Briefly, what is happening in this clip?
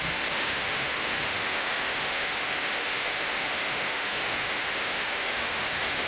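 Heavy rain pouring steadily, an even hiss of rain on the road and surroundings.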